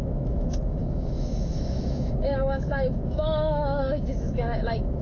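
Steady low rumble of a car's engine and tyres heard from inside the cabin while driving, with a voice coming through in short stretches around the middle.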